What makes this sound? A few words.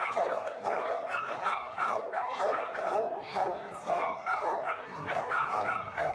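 dog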